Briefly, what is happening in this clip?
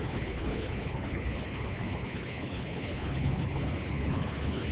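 Steady city road traffic: cars and motor scooters passing on a wide road.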